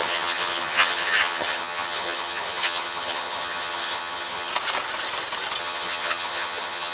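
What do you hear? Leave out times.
Small vintage tractor engine running as it pulls a mounted plough through stubble, a steady crackling clatter that slowly fades as it moves away.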